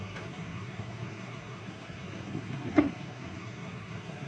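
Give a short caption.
Soup boiling in a covered stainless wok on a gas stove: a steady low rumble.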